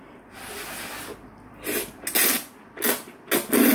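Thick kalguksu (knife-cut wheat) noodles, eaten without broth, being slurped in a series of hissing sucks, softer at first and louder toward the end.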